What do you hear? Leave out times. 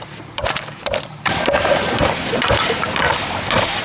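Wooden stakes being chopped to points with a blade.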